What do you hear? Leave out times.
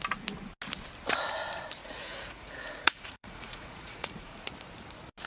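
Handling noises.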